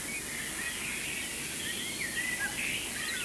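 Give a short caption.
Small birds chirping and twittering in quick, scattered calls over a steady low background rumble.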